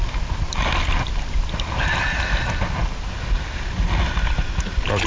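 Shallow seawater sloshing and splashing around a long-handled sand scoop as a crushed aluminium beer can is lifted out, with a couple of sharper splashes and a steady low rumble underneath.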